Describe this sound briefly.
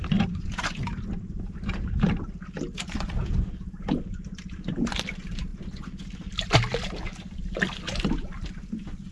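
Water splashing and sloshing at the side of an outrigger boat as a hooked fish is hauled up out of the sea by hand on a line, with scattered short splashes and knocks over a steady low rumble.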